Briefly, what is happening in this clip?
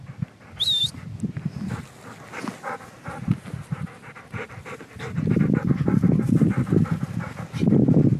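Dogs panting hard during play.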